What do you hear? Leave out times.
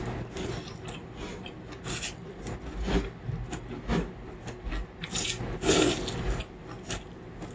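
Close-up eating sounds of cold noodles (mul-naengmyeon): slurping noodles, chewing, and wooden chopsticks clicking against a stainless steel bowl, in short separate bursts.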